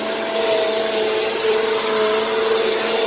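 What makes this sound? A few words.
vacuum cleaner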